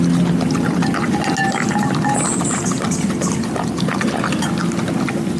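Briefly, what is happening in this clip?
Dog licking and chewing raw food out of a glass bowl: wet lapping and smacking with scattered sharp clicks.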